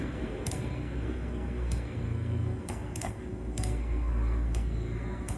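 Scattered, irregular clicks of computer input, about ten in all, a couple in quick pairs, over a low steady hum.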